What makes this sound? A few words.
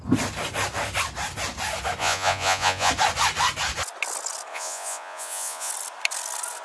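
scrub brush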